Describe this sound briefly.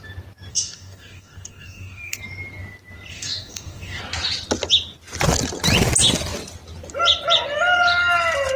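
Small birds chirping in short calls.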